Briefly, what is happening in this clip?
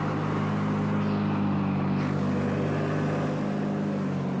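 Lawn tractor's 1993 Briggs & Stratton opposed-twin engine running steadily as the tractor drives, with a few brief dips in engine speed.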